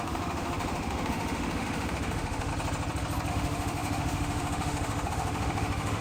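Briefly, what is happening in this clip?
Single-cylinder horizontal Jiang Fa diesel engine of a 20 kVA generator set running steadily, with an even, rapid firing beat.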